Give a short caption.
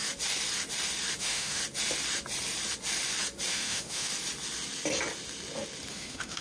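Fried rice sizzling in a wok over a single-burner gas stove as it is tossed and stirred with a ladle.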